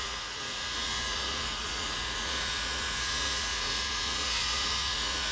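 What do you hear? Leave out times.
Bench grinder running, with a steel bar pressed against its abrasive wheel: a steady motor hum under a loud, high grinding hiss.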